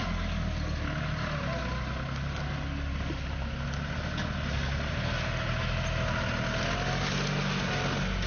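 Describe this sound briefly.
John Deere farm tractor's diesel engine running steadily under load as its front blade pushes into earth and a tree stump.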